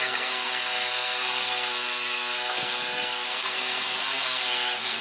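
A small motor running steadily at one pitch, cutting off about five seconds in.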